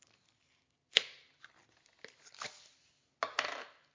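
Thick slime being poked and squeezed by hand, giving short crackling, squelching bursts: one about a second in, another midway, and a longer, loudest one near the end.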